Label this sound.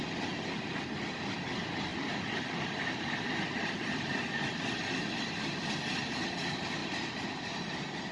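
freight train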